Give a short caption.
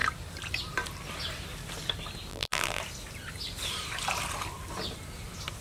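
Water sloshing and dripping as a cloth bag of grated coconut is squeezed and kneaded in a metal basin of milky water, pressing out coconut milk. Birds chirp in the background.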